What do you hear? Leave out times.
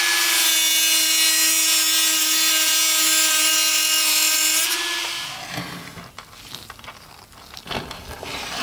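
A rotary tool's abrasive cut-off wheel runs with a steady high whine as it cuts through a thin metal pin.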